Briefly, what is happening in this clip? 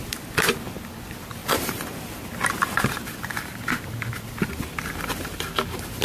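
Plastic gift cards scraping and flexing along the seams of a 2008 Honda Civic master power-window switch's plastic housing. Irregular small clicks and snaps come as the cover's plastic clips are worked loose.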